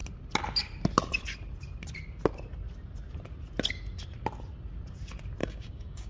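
Pickleball paddles hitting the hard plastic ball in a quick back-and-forth rally: sharp pops at uneven spacing, about one a second, with a fast pair about a second in.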